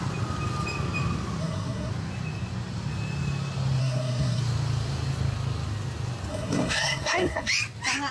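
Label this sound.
puppy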